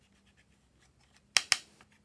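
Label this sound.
eyeshadow scraping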